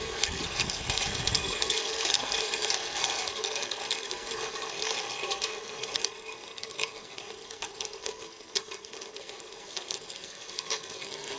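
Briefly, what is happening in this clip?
Gas-fired live-steam Mamod 0-4-2 tender locomotive in 16 mm scale running on its track, a fast, steady rattling beat of steam exhaust and wheels on rail.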